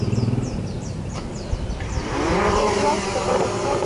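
Hubsan Zino quadcopter's motors spinning up about halfway through: a rising whine of several tones that levels off into a steady hum as the drone lifts off and hovers.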